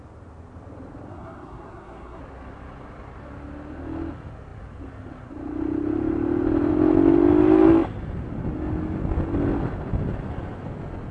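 Motorcycle engine under way in traffic: it pulls up through the revs with a rising note about five seconds in, cuts off sharply at a gear change after a couple of seconds, then pulls again briefly before settling.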